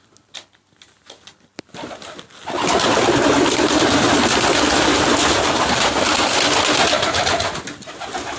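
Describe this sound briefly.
Silesian shield pigeons at close range: cooing.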